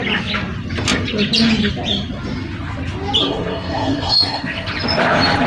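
Lovebirds chirping with short, sharp calls, with a louder harsh burst of sound a little past four and a half seconds in.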